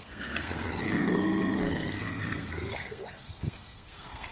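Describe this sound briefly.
An animal growling.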